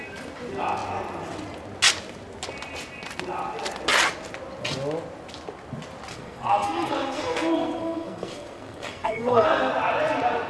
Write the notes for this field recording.
Kom el Deka (Kom el Dik) is a popular area in Alex, hidden in the center part of the city, between its most luxurious streets. The area is famous becouse is populated by black Egyptian, mostly coming from the south of the country.